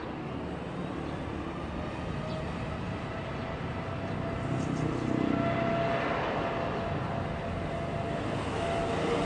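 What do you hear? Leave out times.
Jet engine noise from a Boeing 777-300 climbing away after take-off: a steady rumble.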